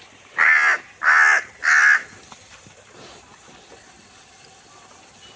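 A crow cawing three times in quick succession, harsh calls each under half a second long.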